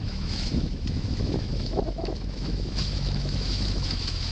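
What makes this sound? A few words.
wind noise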